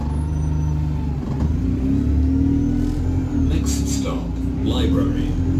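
Double-decker bus engine running and pulling away, heard from inside the bus, its pitch rising a couple of seconds in. A voice speaks briefly near the end.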